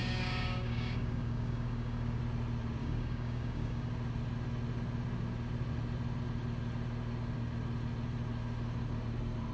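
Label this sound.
car engine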